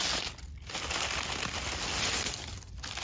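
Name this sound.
leaf litter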